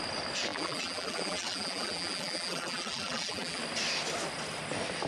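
Steady high-pitched insect drone, with footsteps crunching on the ground about once a second and a few sharp knocks.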